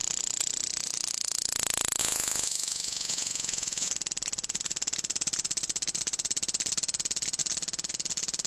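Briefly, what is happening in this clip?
Sperm whale echolocation clicks recorded underwater beside a fishing line: an irregular train of sharp clicks at changing rates over a low rumble.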